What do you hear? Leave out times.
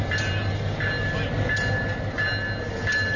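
Diesel locomotive rolling slowly at street level, its engine running with a steady low hum.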